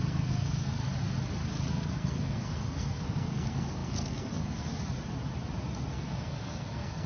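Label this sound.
motor drone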